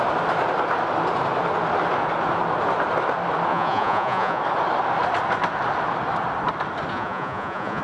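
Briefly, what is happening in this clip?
A 15-inch-gauge Romney, Hythe & Dymchurch Railway steam train running, heard from one of its carriages: a steady rumble of wheels on rail, with sharp clicks as it crosses pointwork.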